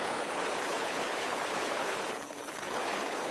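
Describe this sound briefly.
MFD Crosswind Nimbus Pro RC plane in flight, its electric motors and propellers running under a steady rush of wind over the camera's microphone, with a faint high whine.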